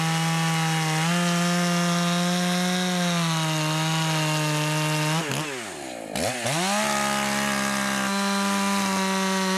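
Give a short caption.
Echo CS-590 two-stroke chainsaw running at full throttle while cutting through a log.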